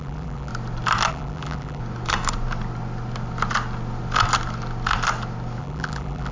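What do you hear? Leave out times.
Fast touch typing on a Redragon Kumara K552 mechanical keyboard with lubed Outemu Red switches.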